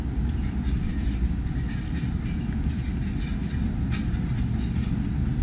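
Steady low rumble of city ambience on a walking camera's microphone, with a light hiss above it and a few faint clicks about three and a half and four and a half seconds in.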